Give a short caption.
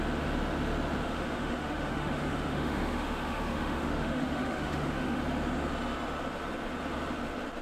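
Kubota MX5200 compact tractor's diesel engine running close up while the front-end loader handles pine logs.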